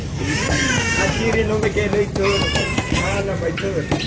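Plastic volleyball being struck hard by hand: two sharp smacks, a lighter one under a second in and a much louder one about three seconds in. Drawn-out high-pitched calls run between them.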